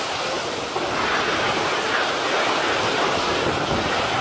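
Tornado wind and heavy rain rushing steadily, with wind buffeting the microphone; it grows a little louder about a second in.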